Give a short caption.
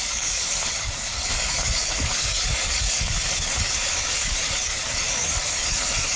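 Pieces of marinated sea fish sizzling steadily in hot oil in a kadai, just laid in to fry.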